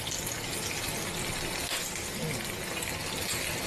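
Pork belly cubes sizzling in a steel pan as their fat renders, a steady frying hiss, with a few sharp clicks as the pieces are turned by hand.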